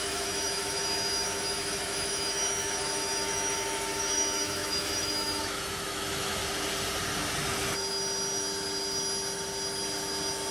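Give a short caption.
Four-head CNC nesting router (Holztek R1325-R4) cutting a wood-grain panel: the spindle gives steady whine tones over a continuous hiss of cutting and dust extraction.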